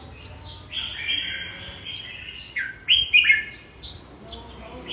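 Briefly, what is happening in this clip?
Red-whiskered bulbul singing.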